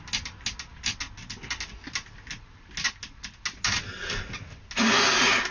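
Small screwdriver working the keyboard's retaining screws, a run of light clicks and scrapes. Near the end comes one loud, short exhale close to the microphone.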